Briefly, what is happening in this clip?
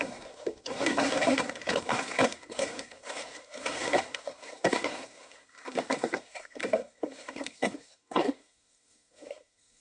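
Dry bamboo poles knocking and clattering against one another and the ground as they are handled and stacked, in many irregular sharp knocks.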